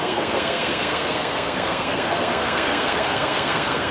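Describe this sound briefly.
Freight train of autorack cars rolling past close by: a steady, loud noise of wheels on rail with a faint, thin, high squeal from the wheels held throughout.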